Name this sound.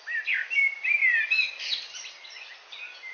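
bird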